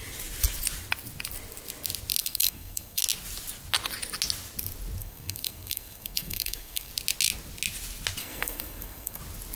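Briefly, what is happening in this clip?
Hook-and-loop (Velcro) fasteners ripping apart as wooden toy food slices are pulled off wooden play-pizza pieces: a run of short crackly tears and sharp clicks.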